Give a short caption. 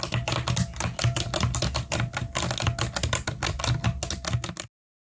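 Typing on a computer keyboard.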